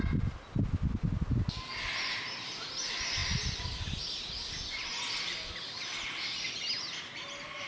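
A koala chewing eucalyptus leaves close up, a quick run of chews, until about two seconds in; then a dense chorus of birds chirping and chattering, which cuts off suddenly near the end.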